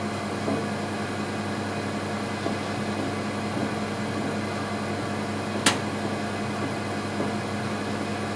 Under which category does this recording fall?
Sound effects > Objects / House appliances